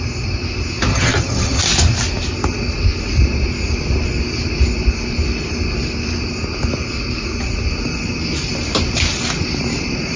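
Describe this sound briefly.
A few sudden knocks and thumps.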